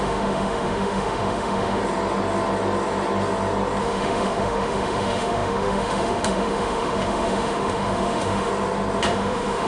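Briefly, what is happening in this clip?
Steady hum of a rolled-ice-cream cold plate machine's refrigeration unit, several constant tones, with a handful of sharp clicks as steel spatulas tap and scrape on the frozen steel plate.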